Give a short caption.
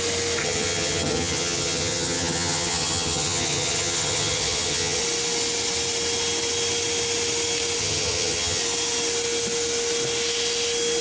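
A motor-driven machine running steadily: a constant whine over a loud rushing hiss.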